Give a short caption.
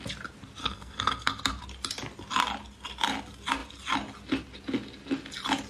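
Ice being bitten and chewed close to the microphone.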